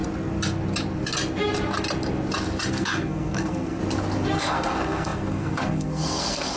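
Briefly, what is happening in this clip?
Small metal clicks and taps of a flat metal case being handled and worked open, scattered irregularly, over a low steady background tone.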